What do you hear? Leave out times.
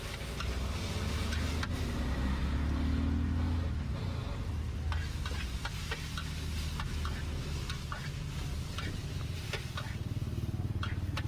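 Street-food market bustle.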